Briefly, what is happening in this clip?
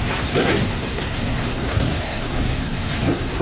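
Chopped okra (bhindi) sizzling steadily in oil in a non-stick frying pan, nearly done.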